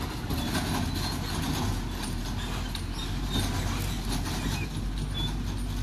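Engines of a Tata truck and a small utility vehicle running steadily as they move off at low speed: a continuous low hum with light clicks and rattles.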